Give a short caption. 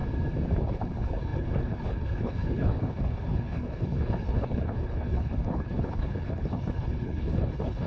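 Passenger train running steadily, heard from on board: a constant low rumble and rush of the moving carriage.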